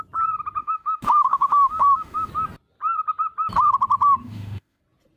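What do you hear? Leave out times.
Female zebra dove (perkutut) calling: rapid phrases of short, repeated cooing notes, many dipping slightly in pitch, separated by brief pauses.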